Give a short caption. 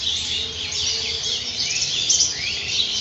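Many small birds chirping and tweeting continuously over a low steady hum.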